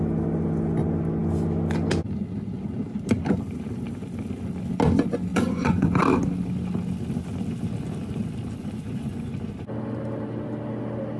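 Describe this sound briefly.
Water poured into a saucepan of frozen mixed vegetables, and a few sharp knocks and clanks of a pot on a glass stovetop, over a steady low hum.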